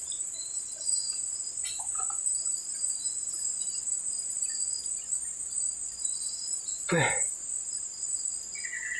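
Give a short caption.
Steady high-pitched chirring of an insect chorus, without a break.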